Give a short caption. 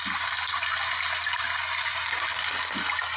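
Steady rushing water noise like falling rain, running evenly under everything, with a few soft knocks as a picture book is handled.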